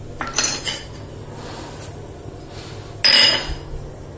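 Small stainless-steel bowls clinking and scraping as ingredients are tipped out of them onto a plate: a short run of light clinks about half a second in, then one sharp, ringing clink a little after three seconds, the loudest sound.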